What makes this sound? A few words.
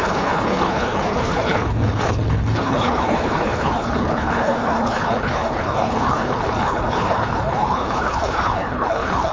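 siren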